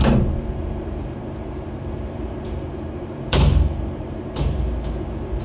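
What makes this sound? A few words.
thump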